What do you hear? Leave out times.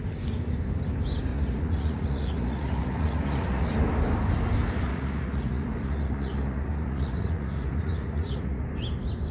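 Outdoor ambience.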